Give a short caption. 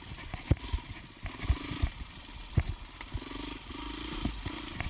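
A 2008 Husqvarna TXC 450's single-cylinder four-stroke engine is ridden hard off-road, revving up and falling back over and over as the throttle is worked. Frequent knocks and clatter come from the bike as it goes over the rough trail.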